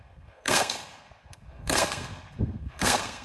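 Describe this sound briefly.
Springfield Armory Hellion (Croatian VHS-2) 5.56 NATO bullpup rifle fired semi-automatically.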